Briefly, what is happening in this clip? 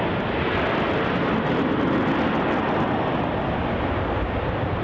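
Jet airliner engines at takeoff thrust.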